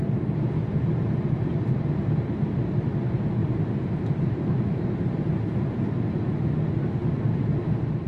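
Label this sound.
jet airliner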